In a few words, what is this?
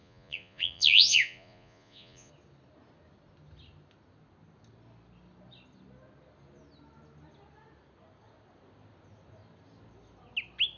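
songbird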